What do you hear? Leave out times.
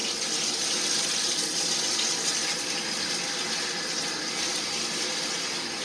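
Bathtub faucet running steadily, water pouring into a plugged tub as it fills.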